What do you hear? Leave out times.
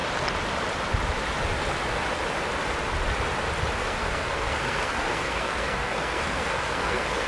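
River in flood, running high and fast, making a steady rushing hiss of fast-flowing water.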